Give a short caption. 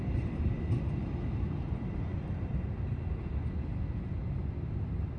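Freight train's cargo wagons rolling past on the rails.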